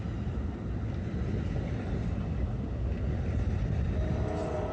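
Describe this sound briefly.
NJ Transit Multilevel double-deck passenger coaches rolling past on the rails with a steady low rumble of wheels and clatter.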